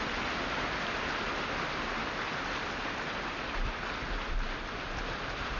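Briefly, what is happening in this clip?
A large audience applauding steadily.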